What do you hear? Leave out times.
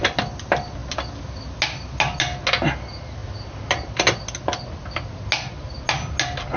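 Ratchet wrench clicking in quick bursts of several clicks as lug nuts are spun and snugged onto a wheel hub, with a socket clinking against the nuts. Insects trill steadily behind.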